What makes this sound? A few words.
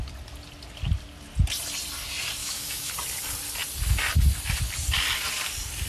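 garden hose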